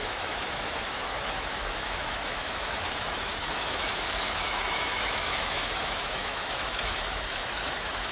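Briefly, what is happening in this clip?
Vintage Märklin model train running on metal M-track.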